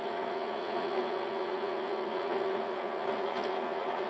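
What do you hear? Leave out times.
DIP-300 lathe running, driven by a 2.2 kW 220 V DC brushed motor on rectified mains, with a steady hum and whine from the motor and drive while the tool takes a cut in the spinning workpiece.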